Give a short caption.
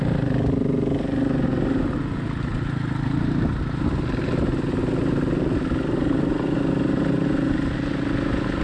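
Motorcycle engine running under way on a dirt trail, its pitch rising and falling with the throttle over a steady low rumble.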